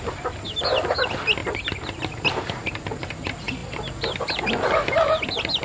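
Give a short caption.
Chickens: a constant fast, high peeping of chicks.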